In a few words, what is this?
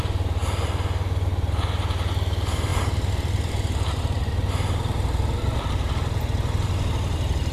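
motorcycle engine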